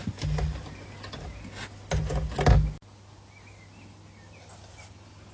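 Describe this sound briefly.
Knocks and clicks of a steering-wheel airbag module being handled against the wheel of an Audi S5, over a low hum.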